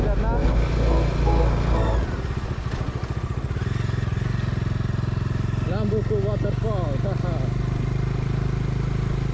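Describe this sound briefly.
Motorcycle engine running steadily as the bike is ridden along a road, with a steady low rumble.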